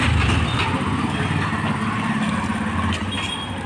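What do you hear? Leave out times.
A motor vehicle's engine running close by.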